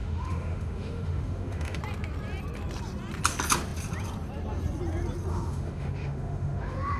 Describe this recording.
Children and families play in a playground on a brisk, partly cloudy Sunday afternoon in winter. On one side, kids line up to slide down a zip line, their parents running after them. On the other side, a typical playground. Recorded from a bench on the path, using a Sennheiser AMBEO VR (ambisonic) and rendered to binaural using KU100 HRTF.